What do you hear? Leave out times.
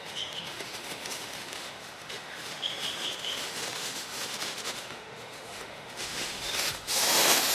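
Plastic bag rustling as flour is shaken out of it into a glass bowl.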